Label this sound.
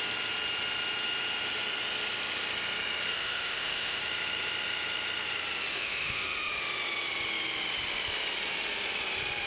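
belt sander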